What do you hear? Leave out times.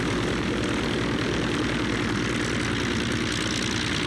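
De Havilland Dragon Rapide biplane's twin piston engines running at taxi power, a steady propeller drone.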